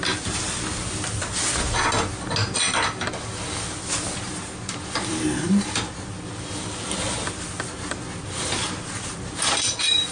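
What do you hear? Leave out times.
Steel wrecking bar scraping, rubbing and clinking against an old two-inch metal bathtub drain flange as it is levered around to break the flange loose.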